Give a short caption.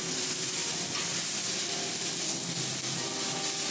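Seared vegetable pieces sizzling on a teppanyaki steel griddle.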